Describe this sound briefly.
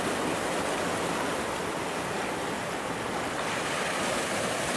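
Ocean surf breaking on a rocky shore.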